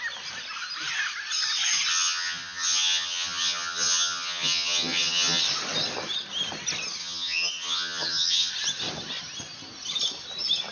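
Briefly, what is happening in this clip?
Birds chirping and calling throughout, mixed with rustling and knocks as the canvas tent of a fold-over camper trailer is pulled open and handled.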